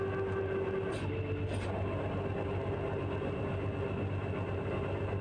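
Fishing vessel's engine running with a steady, loud low drone and a constant hum; a couple of light clicks in the first two seconds.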